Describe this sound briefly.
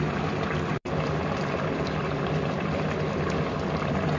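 Thin fish curry boiling in an open pot: a steady bubbling hiss with small pops.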